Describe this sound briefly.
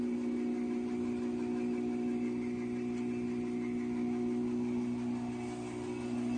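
Automatic five-lane N-fold hand towel paper machine running: a steady mechanical hum with a fast, even rhythmic ticking from its rolls.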